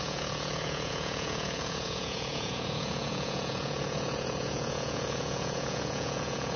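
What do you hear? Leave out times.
Pressure washer running steadily: the motor's constant drone under the hiss of water jets from a rotary surface cleaner spinning over a concrete path.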